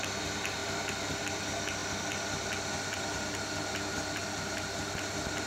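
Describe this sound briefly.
Emco Unimat 3 lathe running, driven from a bench drill motor through a 5 mm urethane round belt.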